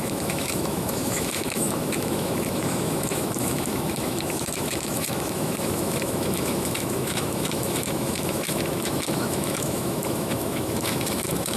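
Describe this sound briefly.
Two cats chewing and crunching cat food from plastic trays, a steady run of small wet clicks and crunches.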